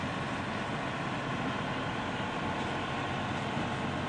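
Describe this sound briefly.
Slow-moving train rolling past with an EMD GP-series diesel road-switcher locomotive, its diesel engine running steadily and its wheels clicking over the rail joints.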